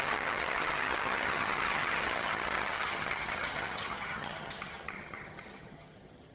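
Audience applauding, the applause fading away steadily until it is nearly gone near the end.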